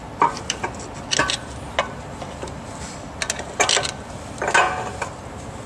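Flat-blade screwdriver prying apart the two halves of a pump shaft coupling: irregular metal clicks, knocks and short scrapes, the strongest around three and a half and four and a half seconds in, as the coupling half works loose.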